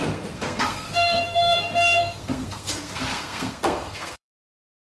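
A horn sounding: one pitched tone lasting about a second, broken into three short pulses, among knocks and clatter.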